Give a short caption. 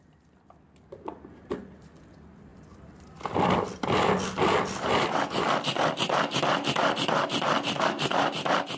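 Garlic cloves, onion pieces and green chillies dropping and clattering into a plastic hand chopper bowl.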